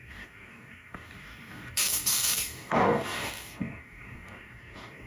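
Plywood parts being handled and set into a plywood drawer: a second or so of hissing starting about two seconds in, then a sharp wooden knock and a lighter tap just after.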